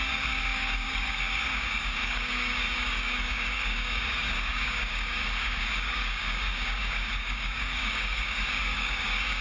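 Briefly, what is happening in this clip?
Electric motor and propeller of a large RC Cessna 185 floatplane running steadily in flight, with air rushing past the wing-mounted camera. The drone shifts slightly in pitch a few times as the throttle changes.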